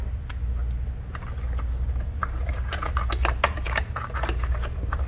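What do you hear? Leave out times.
Plastic electrical connectors clicking and the engine wiring harness rustling as connectors are handled and unplugged.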